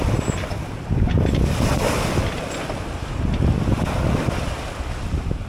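Wind buffeting the microphone over the rush of sea water along the hull of a sailing yacht under way, with waves splashing at the bow; the sound swells and eases in gusts.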